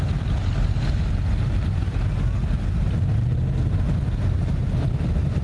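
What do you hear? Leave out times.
Engines of classic cars and hot rods running at low speed as they roll past one after another, a steady low engine sound.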